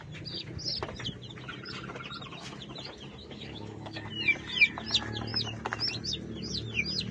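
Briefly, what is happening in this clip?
Native chicken chicks peeping continuously: many short, high, falling peeps in quick succession. A few lower calls and occasional knocks are mixed in.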